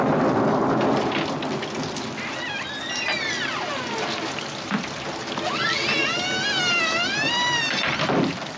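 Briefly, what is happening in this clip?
Steady rain.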